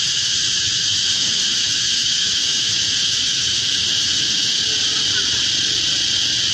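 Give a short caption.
Steady, high-pitched chorus of insects droning without a break.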